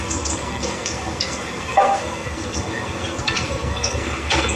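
Fish frying in oil in a pan, giving small crackles and spits, while a metal turner clinks sharply against the pan twice: about two seconds in and again near the end.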